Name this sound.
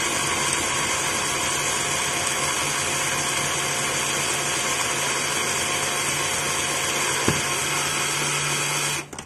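drill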